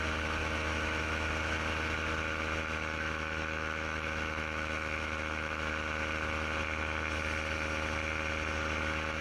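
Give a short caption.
Renegade paramotor's engine and propeller running steadily in flight, heard close up from the pilot's harness.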